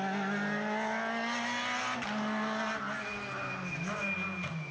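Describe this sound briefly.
Rally cars at full throttle on a special stage, one after another, starting with a Citroën DS3 R5. Their engines rev hard, the pitch climbing through each gear and dropping sharply at each lift or gear change.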